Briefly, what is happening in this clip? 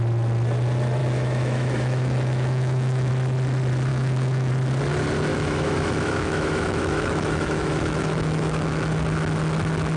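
A small boat's engine running under way, its pitch stepping up and down with the throttle.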